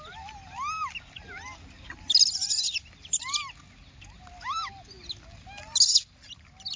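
Monkeys calling: a few arched, whistle-like coos that rise and fall in pitch, mixed with short harsh screeches.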